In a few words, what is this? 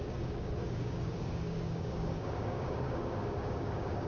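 airplane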